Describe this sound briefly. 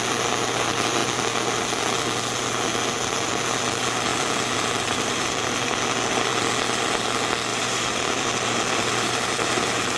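Gasless flux-core wire-feed welding arc on a 110-volt welder, burning steadily without a break while a root pass is laid.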